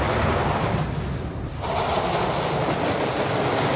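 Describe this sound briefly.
Wooden roller coaster trains running over the track: a loud rumbling roar that swells and fades in passes.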